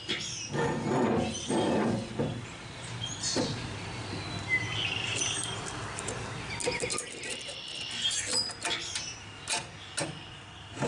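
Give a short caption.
A new brake drum and hub being worked onto a Dana 71 axle spindle.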